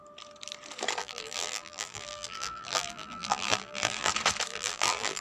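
Plastic courier mailer bag crinkling and crackling in the hands, a dense run of sharp clicks that starts about a second in and stops near the end.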